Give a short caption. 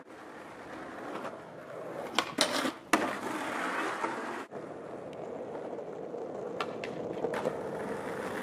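Skateboard wheels rolling over rough asphalt, broken by sharp clacks of the board popping and landing.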